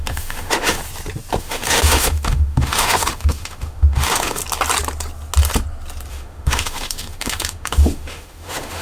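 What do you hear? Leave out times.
Plastic wrapping on a box of Upper Deck hockey card packs being torn open and crinkled by hand, in irregular crackling bursts with a few sharp clicks.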